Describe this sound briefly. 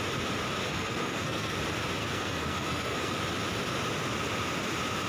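Floodwater pouring out of a dam's open spillway gates and crashing over boulders.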